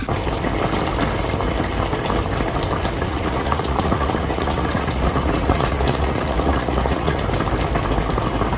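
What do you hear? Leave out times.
Panela syrup with whole fruit boiling hard in a stainless steel pot: a steady, dense bubbling and popping as the panela dissolves.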